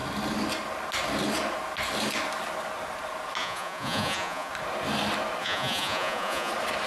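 Small steel chisel being rubbed against a flat beach stone, which the maker thinks is sandstone: short, irregular gritty scraping strokes, about ten in all, some starting with a sharp click.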